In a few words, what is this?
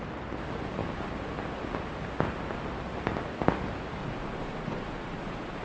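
film noise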